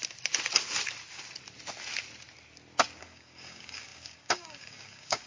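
Crunching of dry grass and twigs underfoot, then a hand digging tool chopping into the soil in four sharp strikes about a second apart to open a planting hole.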